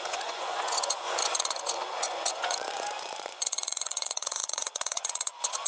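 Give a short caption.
Stick welder's arc crackling on a steel frame. Short bursts of crackle come first.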